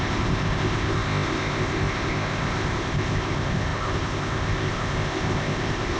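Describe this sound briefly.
Steady rush of airflow over a Schleicher K13 glider's canopy and fuselage, heard inside the cockpit on the approach to land.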